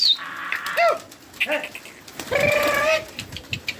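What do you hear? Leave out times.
Flock of gulgasht pigeons flapping and clattering their wings as they take off and land.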